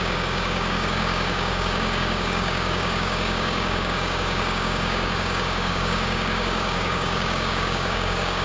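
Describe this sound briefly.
Branson 5025C tractor's diesel engine running steadily, driving the hydraulics of the forestry trailer's crane as it loads logs. A few brief sharp knocks come from the logs in the grapple.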